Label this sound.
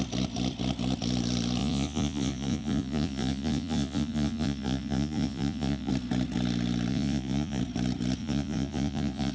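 buggy engine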